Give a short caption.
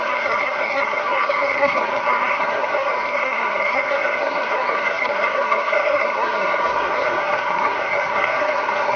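Yamaha Ténéré 700's parallel-twin engine running at a steady cruise, holding one even pitch.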